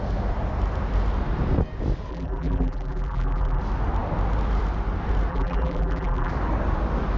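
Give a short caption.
Steady highway traffic noise of trucks and cars passing close by, heard from a moving bicycle, with heavy low rumble on the microphone.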